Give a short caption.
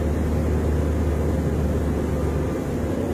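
Wheel loader's diesel engine running steadily as the machine drives into a heap and digs its bucket in.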